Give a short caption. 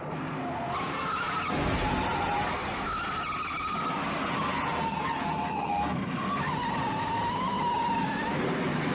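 Car chase.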